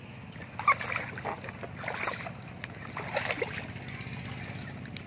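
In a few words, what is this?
wading splashes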